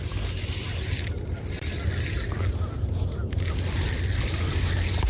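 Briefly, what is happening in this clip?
Wind rumbling steadily on the microphone.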